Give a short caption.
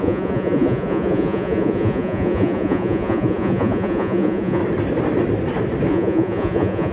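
Freight train's tank cars rolling past close by: a steady rumble of steel wheels on rail, with regular clicking as the wheels cross rail joints.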